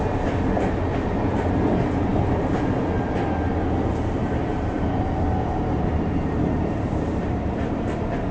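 JR Hokkaido 733 series electric train running steadily between stations, heard from inside its motor car: a continuous rumble of wheels on rail and running gear.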